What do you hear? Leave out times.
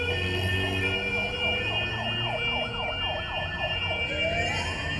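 A siren wailing in one slow rise and fall.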